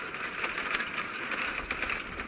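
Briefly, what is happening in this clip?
Safari vehicle driving along a rough jungle track, rattling and clattering steadily, with a faint engine underneath.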